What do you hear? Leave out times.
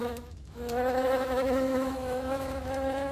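A fly buzzing at one steady pitch.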